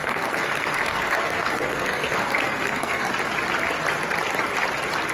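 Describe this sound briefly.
Audience applauding, many people clapping at once.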